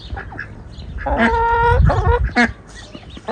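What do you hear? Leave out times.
Ducklings peeping in quick runs of short high calls.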